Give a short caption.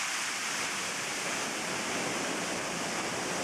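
A 17-metre waterfall plunging into a rocky pool, a steady full rushing of falling water. Its low rumble drops away for a moment a few times.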